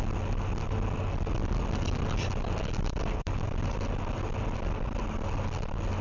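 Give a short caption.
Steady low engine and road rumble heard inside a moving vehicle's cabin.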